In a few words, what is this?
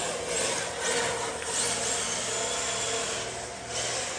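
RC car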